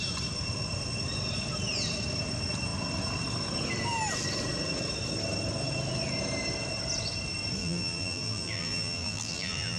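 Outdoor ambience: a steady high-pitched insect drone, with several short sweeping animal calls scattered through it, the loudest about three and a half seconds in, over a low background rumble.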